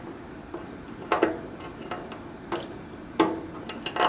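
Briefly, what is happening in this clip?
Lock pick and tension wrench working the pins of a Paclock pin-tumbler lock held in a false set: faint, irregular metallic clicks and ticks.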